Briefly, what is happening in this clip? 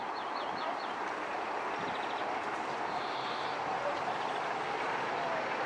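Diesel locomotive hauling a passenger train as it approaches: a steady engine and rail noise.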